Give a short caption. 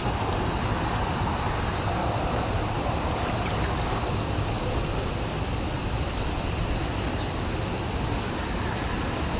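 A steady, unbroken chorus of insects, high in pitch, over a faint low rumble.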